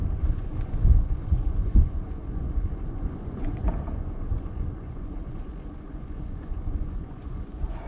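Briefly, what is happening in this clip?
Wind buffeting the microphone of a moving rider in uneven gusts, with a faint steady hum underneath.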